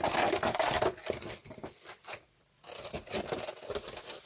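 Stiff clear plastic clamshell packaging crackling and rustling as it is handled over a kitchen scale. It is loudest in the first second and again about three seconds in.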